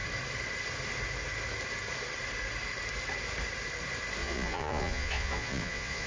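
Large pot of salted water at the boil, a faint steady bubbling hiss, as squares of rolled dough are dropped in by hand. About four and a half seconds in comes a brief louder clatter, followed by two smaller ones.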